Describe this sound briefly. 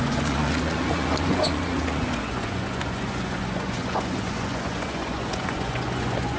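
Off-road vehicle's engine running steadily at low revs, with a constant crackling patter and scattered ticks over it.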